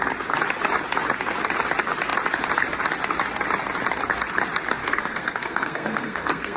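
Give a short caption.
Audience applauding steadily, a dense patter of many hands with sharper, louder claps from hands close by.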